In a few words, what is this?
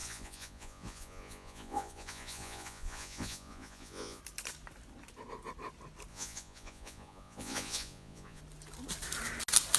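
bear cub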